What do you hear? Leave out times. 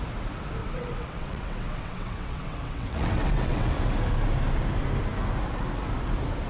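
Street traffic noise with cars passing, under a heavy low rumble.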